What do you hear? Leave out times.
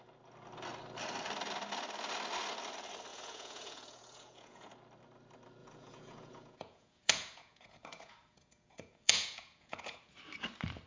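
A drill press with a plug-cutting bit hums and cuts into walnut in two long passes. A few sharp knocks and taps follow.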